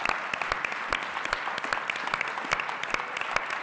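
Audience applauding: a hall full of people clapping steadily, with many single sharp claps from nearby hands standing out above the general patter.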